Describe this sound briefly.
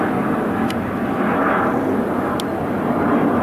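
Jet noise from a Boeing 737-400's two CFM56-3 turbofan engines as the airliner flies overhead and away.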